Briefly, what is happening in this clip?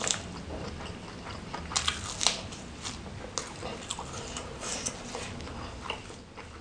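Close-miked chewing of fried gourami with rice and sambal, eaten by hand.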